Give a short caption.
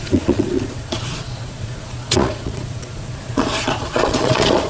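Handling noises as a shoebox and its contents are moved about, with scattered knocks and clicks.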